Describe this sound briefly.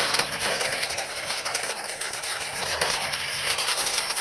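Hail and heavy rain pelting down steadily, a dense crackling hiss made of countless small impacts.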